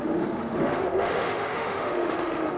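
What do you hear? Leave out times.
A car engine running loudly and revving, its pitch rising and falling.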